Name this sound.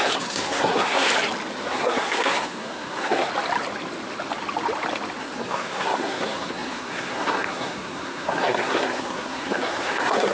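wading footsteps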